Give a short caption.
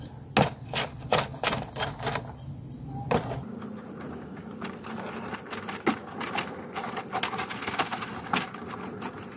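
A stiff brush working a descaling solution over a tarnished metal dish and its hinged lid: many light taps and clicks of the bristles and handle against the metal.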